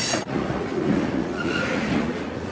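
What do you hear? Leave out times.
HO scale model freight train rolling along the track.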